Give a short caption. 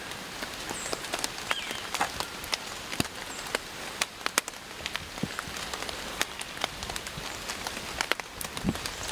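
Rain dripping onto dead leaves and forest floor: many irregular sharp ticks over a steady hiss, with a few faint high chirps.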